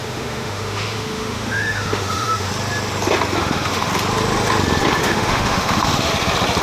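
Small motor scooter engine running as it rides up, getting steadily louder, with a faster, chugging note from about four and a half seconds in as it comes close.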